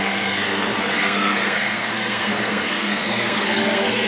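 Angle grinder with a cutoff wheel cutting into the steel shell of a propane tank, running at a steady pitch and level with the hiss of the wheel biting metal.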